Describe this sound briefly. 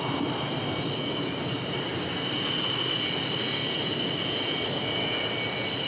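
Jet engine running steadily with a high whine over a rushing noise.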